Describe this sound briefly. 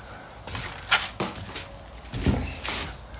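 Footsteps and scattered light knocks and scuffs as someone walks across a gritty garage floor, over a faint steady low hum.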